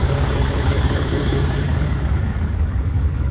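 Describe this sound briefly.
KiHa 40 diesel railcar pulling into a station alongside and slowing, its diesel engine running with a steady low rumble.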